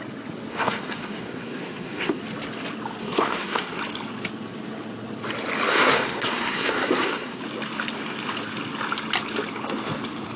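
A salmon splashing and thrashing in a landing net at the water's surface for a second or two about halfway through, with a sharp knock in the middle of it. A few scattered clicks of fishing gear, and the steady low hum of the boat's motor underneath.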